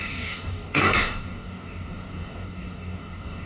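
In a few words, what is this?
bottle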